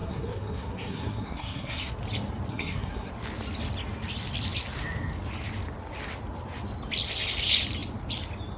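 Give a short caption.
A flock of common starlings chattering and whistling while feeding in apple trees: many short high chirps and clicks.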